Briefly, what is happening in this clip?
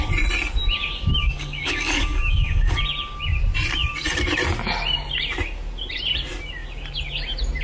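Metal spatula scraping and knocking on the floor of a clay cob oven as zucchini burgers are turned and moved, in short repeated scrapes.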